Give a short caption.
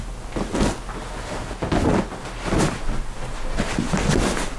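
Packing a fabric suitcase.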